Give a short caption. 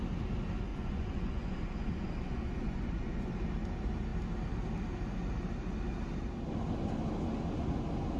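Steady cabin noise of an Airbus A380 airliner in flight: a constant low rush of airflow and engine noise.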